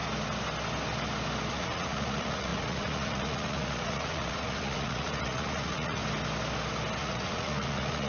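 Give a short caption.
Heavy truck engine of a derrick digger truck idling steadily.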